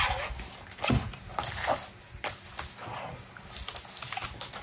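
Paper being trimmed and handled: a run of short, crisp snips and rustles, the sharpest about a second in.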